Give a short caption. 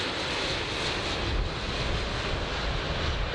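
Airbus A400M Atlas's four turboprop engines running as the aircraft flies low on approach.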